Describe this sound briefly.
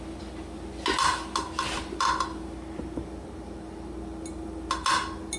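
Light clinks and taps on a glass baking dish as boiled potato slices are laid into it by hand, about six in all with gaps between, over a faint steady hum.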